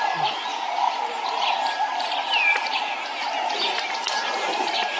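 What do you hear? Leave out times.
Birds calling in the bush.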